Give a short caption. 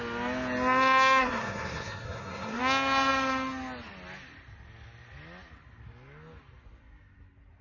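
Snowmobile engine revving in repeated bursts of throttle, its pitch rising and falling as the sled works through deep powder snow.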